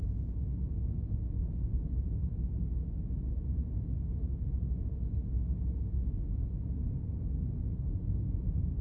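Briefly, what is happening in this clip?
Steady low rumble of a car driving on the road: tyre and engine noise, even throughout with nothing standing out.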